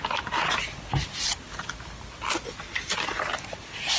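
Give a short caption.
Pages of a handmade junk journal made of stained, aged-look paper being turned by hand one after another: a run of irregular dry paper rustles and swishes, with a few louder page flaps.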